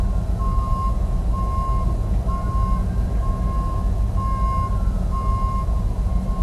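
Truck backup alarm beeping steadily, one beep a little faster than once a second, over a low engine rumble. A faint wailing siren rises and falls behind it.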